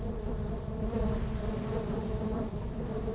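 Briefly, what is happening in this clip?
Steady buzzing of a crowd of bees swarming around their opened nest as the colony is being gathered up.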